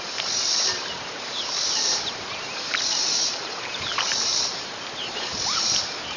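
A chorus of insects calling in a regular pulse: a high hiss that swells and fades a little slower than once a second, with a few faint short chirps scattered through it.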